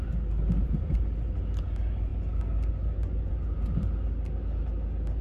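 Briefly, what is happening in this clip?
Low steady rumble of a car driving slowly, heard from inside its cabin.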